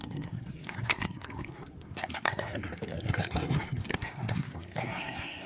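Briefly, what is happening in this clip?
Water sloshing and splashing as a plastic basket of freshly dug cockles is swirled and rinsed in shallow seawater, with a few sharp clicks from the shells and plastic being handled.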